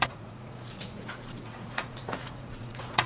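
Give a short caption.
Quick runs of clicks and taps of a spatula, buns and gloved hands against stainless steel pans, a sheet tray and its wire rack while burger buns are laid out and spread with sauce, over a steady low hum.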